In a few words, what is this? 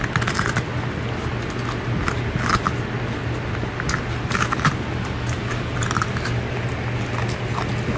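dog chewing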